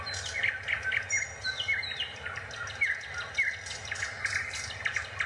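Small birds chirping in quick succession, many short calls, some sliding down in pitch, over a steady background rush.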